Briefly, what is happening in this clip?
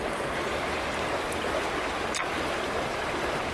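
A river rushing steadily, an even wash of flowing water.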